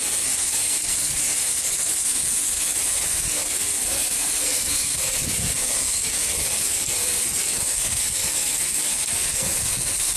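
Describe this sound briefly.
Heavy rain falling steadily, with rainwater running down a small muddy runoff channel.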